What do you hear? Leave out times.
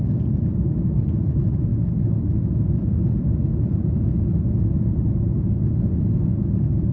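Boeing 737-800's CFM56-7B turbofan engines at takeoff thrust heard inside the cabin: a loud, steady noise that holds unchanged as the jet lifts off and climbs.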